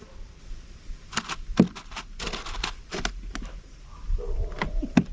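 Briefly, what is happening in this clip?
Close handling noise: a quick, irregular run of sharp clicks and crackles as fishing tackle is worked by hand in a small boat, over a low rumble of wind on the microphone.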